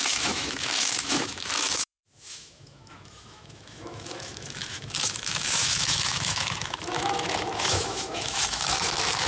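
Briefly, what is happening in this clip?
Hands squeezing and kneading slime, giving rapid small sticky clicks and pops. The sound changes at two hard cuts.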